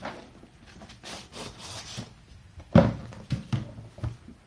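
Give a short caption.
Hands handling a rigid cardboard product box on a tabletop.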